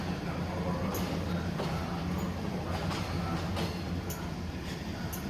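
Diesel passenger train rolling slowly out of a station, heard from on board: a steady low rumble with irregular sharp clacks as the wheels cross rail joints and points.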